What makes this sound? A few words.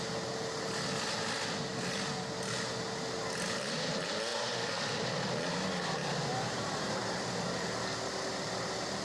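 car engine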